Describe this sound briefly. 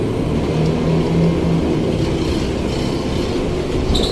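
Ride noise inside a Mercedes-Benz Conecto K articulated city bus under way: the OM470 diesel engine drones steadily under road and tyre noise, its note shifting as the bus speeds up and slows. Light rattles from interior fittings come and go.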